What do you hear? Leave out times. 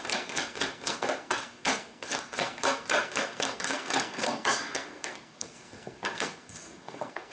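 Tarot cards being shuffled by hand.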